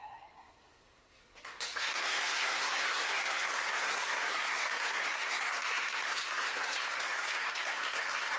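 The last held note of a bowed string piece, led by the violin, fades out about half a second in. After a brief hush, an audience breaks into applause that stays steady and loud to the end.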